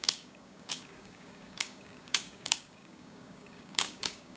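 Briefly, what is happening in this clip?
A plastic Pyraminx puzzle being turned by hand.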